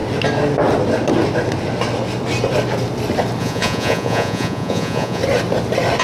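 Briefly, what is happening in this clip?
Wooden spatula stirring and scraping ground spices toasting in oil in a granite-coated pot, with scattered light knocks against the pot.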